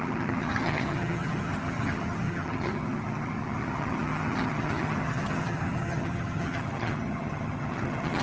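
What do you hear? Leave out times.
JCB 3DX backhoe loader's Kirloskar diesel engine running steadily while the machine works earth.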